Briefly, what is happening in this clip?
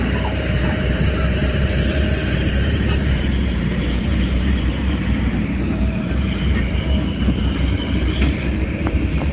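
Steady low rumble of diesel earthmoving machinery, an excavator and dump trucks working at a distance.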